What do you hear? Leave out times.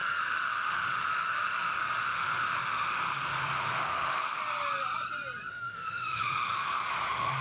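An SUV's tyres squealing as they spin under power, with the engine running under load beneath them.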